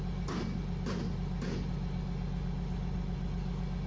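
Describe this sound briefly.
Wheel loader's diesel engine idling steadily, heard from the operator's cab.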